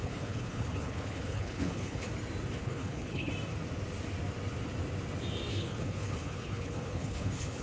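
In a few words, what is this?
road traffic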